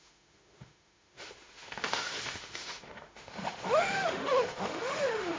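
Zipper being pulled along the lid of a fabric storage organizer, starting about one and a half seconds in, its pitch rising and falling as the pull speeds up and slows.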